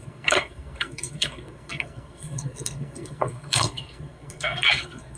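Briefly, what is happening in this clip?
Light clicks and taps of cutlery and food containers being handled during a meal: about five short, irregularly spaced clicks over a faint room hum.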